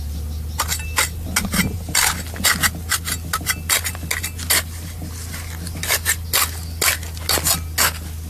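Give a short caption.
Small metal hand trowel chopping and scraping into hard, stony soil.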